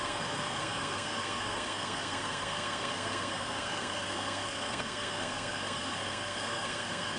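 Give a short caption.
Electric scroll saw running steadily, its reciprocating blade cutting intricate fretwork out of thin wooden board.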